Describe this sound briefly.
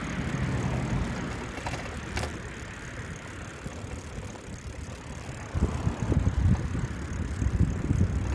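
Riding noise from a bicycle on a paved path: a steady rumble, with cars passing on the road alongside several times, each swelling up and fading.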